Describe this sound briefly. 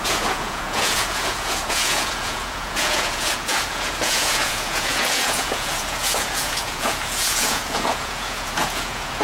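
Footsteps crunching on gravel with wooden boards being handled.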